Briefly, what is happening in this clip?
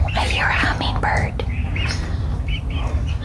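Scattered faint bird chirps and soft calls over a low steady rumble.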